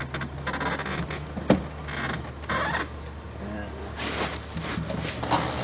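Rustling and crinkling of plastic packaging as contents are handled in a wooden crate, in several short bursts, with a single sharp knock about one and a half seconds in. A steady low hum runs underneath.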